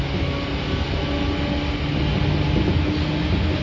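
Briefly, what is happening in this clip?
Seibu New 2000 series electric train accelerating, heard on board.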